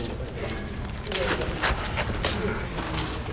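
A few light, separate clicks and crinkles of flattened metal bottle caps as the hanging sculpture is handled, over a faint murmur of voices and a low hum.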